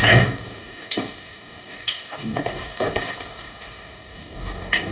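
Hot oil crackling faintly in a frying pan, with scattered pops and ticks, and a louder short clatter right at the start.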